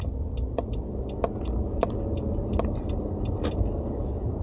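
Car in motion, heard from inside the cabin: a steady low engine and road rumble, with scattered small clicks and ticks.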